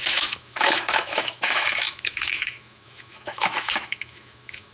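Cardboard and paper packaging of a phone box being handled: rustling and scraping in several short bursts, with a few sharp clicks and taps.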